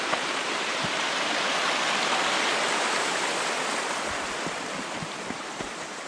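Steady rushing of a flowing stream, an even hiss of water that eases a little towards the end, with a few faint low thuds.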